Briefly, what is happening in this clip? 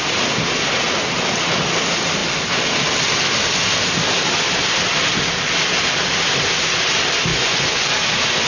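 Severe thunderstorm outflow: strong gusting wind and heavy, wind-driven rain, heard from inside a car, with rain hitting the car and the wind swelling and easing in gusts.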